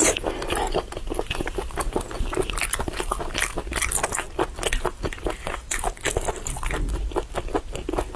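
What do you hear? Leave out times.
Close-miked mouth sounds of a person eating sea snails in sauce: a continuous run of small wet clicks and smacks of biting and chewing.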